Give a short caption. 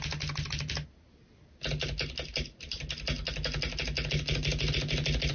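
Typing on a Womier K66 mechanical keyboard fitted with clicky Gateron Blue switches.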